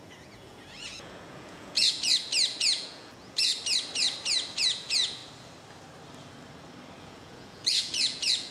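Rose-ringed parakeet calling: three runs of rapid, high, down-slurred screeches, six or seven notes to a run, over a low steady background noise.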